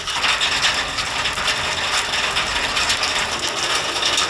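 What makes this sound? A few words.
mechanism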